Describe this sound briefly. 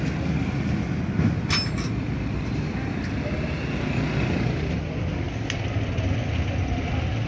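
Small single-cylinder motorcycle engine idling steadily after its cylinder head has been reassembled, with a few light metallic clinks of tools.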